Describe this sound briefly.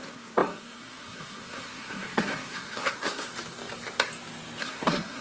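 Handling noises from a coolant vacuum-refill kit's hose and brass fittings being worked by hand: about half a dozen short clicks and knocks, some with a soft squish, over a faint steady hum.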